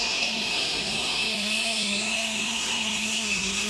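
Super stock pulling tractor's turbocharged diesel engine running at full power under load as it pulls the sled. Its pitch wavers up and down about twice a second, with a steady high whine over it.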